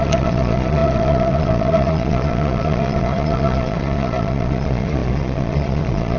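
Steady industrial machinery hum with a constant mid-pitched whine, from the covered conveyor gallery of the port pier.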